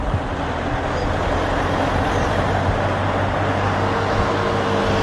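Steady engine and road noise heard from inside an open-sided passenger truck as it drives through city traffic.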